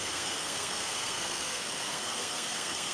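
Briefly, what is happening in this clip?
Steady, unchanging high hiss with no separate sounds in it.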